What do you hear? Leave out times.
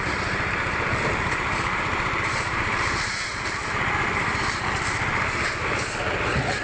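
Small engine of a site concrete mixer running steadily, with a rapid, even beat.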